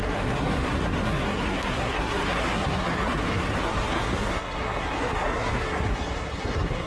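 Wind rushing over the microphone of a camera mounted on the outside of a Nissan Navara NP300 ute driving on sand, with the vehicle's running and tyre noise underneath. The sound changes abruptly about four and a half seconds in.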